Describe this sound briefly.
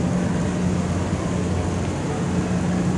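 Steady indoor background noise: an even hiss with a low, constant hum, unchanging throughout.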